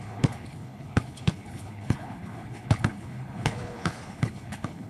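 A ball bouncing again and again, sharp thuds at uneven intervals, about two a second.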